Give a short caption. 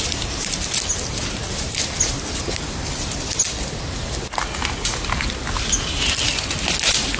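Leafy vine being picked by hand: irregular sharp snaps of stems and leaves breaking off, with rustling of the foliage.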